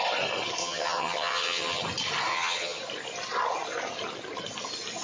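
Chicken and potato curry sizzling and bubbling in a pot while it is stirred with a spoon, as the added water cooks off.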